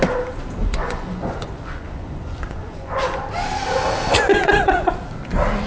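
Suzuki Jimny's headlight washer jet spraying water onto the headlight: a hiss lasting about a second, roughly three and a half seconds in, followed by laughter.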